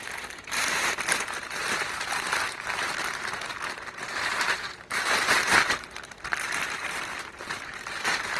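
Plastic packaging crinkling and rustling as it is handled, in irregular bursts, loudest a little past the middle.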